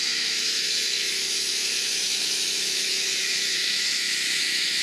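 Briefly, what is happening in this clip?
Troy-Bilt 5550-watt portable generator running steadily under its own engine, a loud, even drone with a strong exhaust hiss, reading about 93 to 94 dB on a meter 10 feet away.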